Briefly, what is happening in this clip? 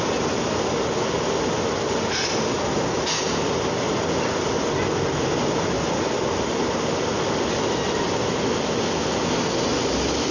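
Heavy diesel machinery running steadily under load, with a few sharp metal clanks.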